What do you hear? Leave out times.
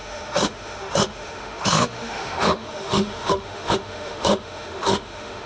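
Diesel truck engine idling through its tailpipe with a growling, snoring exhaust note.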